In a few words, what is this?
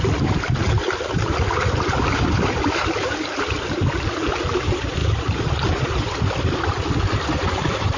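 water splashing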